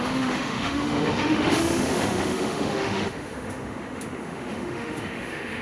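A heavy vehicle passing on the adjacent road: a rumbling engine note that dips and then climbs in pitch, with a hiss of traffic noise that drops away sharply about three seconds in, leaving a quieter steady traffic rumble.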